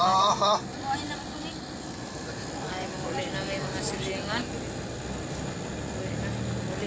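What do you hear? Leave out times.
A passenger van's engine running, heard as a steady low hum inside the cabin, with voices in the background.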